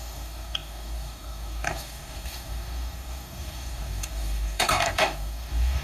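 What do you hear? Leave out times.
Gloved hands handling and folding yufka pastry on a stone countertop: soft rustles and a few light taps.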